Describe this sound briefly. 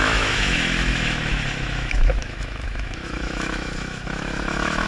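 Dirt bike engine revving, its pitch climbing and dropping several times as the rider accelerates and backs off, with a few knocks over the rough track. Heard close up from the rider's helmet camera.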